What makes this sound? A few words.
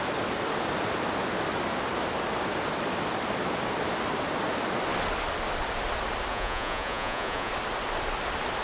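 river rapids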